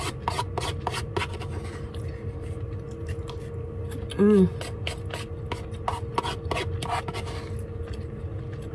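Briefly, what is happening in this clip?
A plastic spoon scraping and clicking against a paper bowl of scrambled eggs in quick irregular strokes.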